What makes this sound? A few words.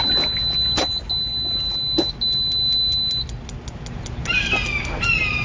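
washing machine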